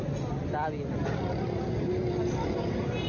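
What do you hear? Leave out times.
Busy street hubbub: many voices talking over a steady low rumble of motor traffic.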